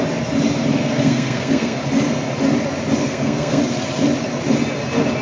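A large engine running steadily, with a low throb that pulses about four times a second.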